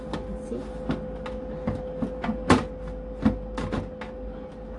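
Metal baking tray pushed and set onto the rails of an oven, with a run of clicks and metallic knocks, the loudest about halfway through. A steady hum runs beneath.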